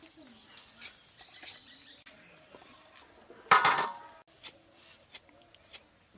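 A blade chops into bottle gourd on a wooden block at the start. About three and a half seconds in, a stainless steel plate clatters and rings as peeled potatoes are set down in it; this is the loudest sound. A few light clicks follow as a knife peels a potato.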